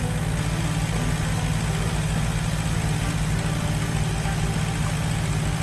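Allis-Chalmers D14 tractor's four-cylinder engine running steadily with an even low pulse.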